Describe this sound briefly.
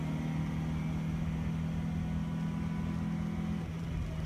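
Opel Manta 2.0 GSi's four-cylinder engine heard from inside the cabin on a circuit lap.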